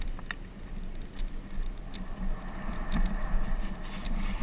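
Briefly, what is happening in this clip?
Mountain bike descending a rough dirt forest trail: a steady rumble of tyres and frame on the ground with a continual scatter of rattles and knocks as the bike goes over bumps.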